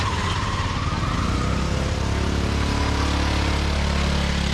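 A motor vehicle engine running close by with a steady low hum that grows stronger about two seconds in and holds.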